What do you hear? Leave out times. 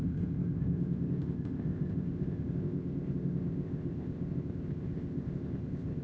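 Boeing 767-300's twin General Electric CF6 turbofan engines at takeoff thrust, heard from inside the cabin: a steady loud roar and rumble as the jet rolls down the runway and lifts off.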